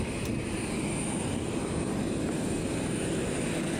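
Turbine engine of a parked ATR 72 turboprop airliner running steadily: a constant high whine over a loud rumble.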